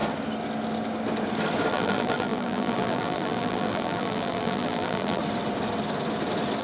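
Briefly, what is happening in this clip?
Baumalight 1P24 PTO-driven stump grinder cutting into a hard ash stump, with the John Deere 2038R's diesel engine running steadily under load beneath the grinding.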